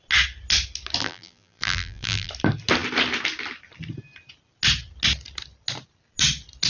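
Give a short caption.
Walnuts cracked with a metal hammer on a wooden block.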